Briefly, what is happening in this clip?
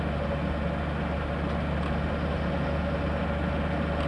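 A steady low rumble with a constant hum on one pitch, unchanging throughout, like a running engine or machine.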